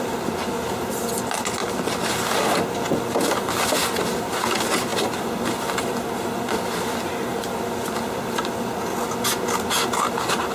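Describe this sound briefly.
Scissors cutting stiff posterboard in irregular crisp snips and scrapes, with rustling as the sheet is handled and shifted.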